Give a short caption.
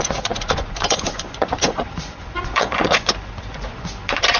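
Metal bolts and mounting hardware clinking and rattling during a side-step install.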